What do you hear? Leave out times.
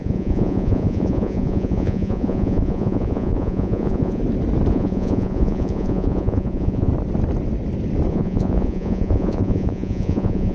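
A 4x4 tourist vehicle driving fast on a dirt track: steady engine and road noise under heavy wind buffeting the microphone.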